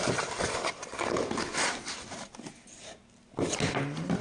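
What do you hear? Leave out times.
Cardboard shipping box and packaging being handled: irregular scrapes, taps and crinkles as the flaps are moved and items are taken out.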